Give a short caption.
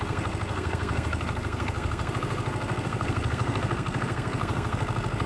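A small outrigger fishing boat's engine running steadily under way, with a fast even beat and no change in speed.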